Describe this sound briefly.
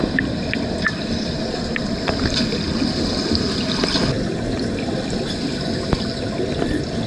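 Muffled underwater noise picked up by a camera below the surface of a diving pool: a dense, low rumble of moving water and bubbling.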